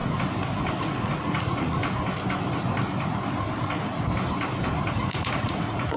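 Small precision screwdriver driving tiny screws into a mobile phone's plastic rear frame: faint light ticks and scrapes, with a few sharper clicks near the end. The loudest is a sharp click with a brief ring about six seconds in, as the screwdriver is set down on the wooden desk.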